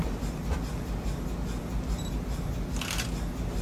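Low steady room hum with faint small clicks, and a brief scratchy rasp about three seconds in.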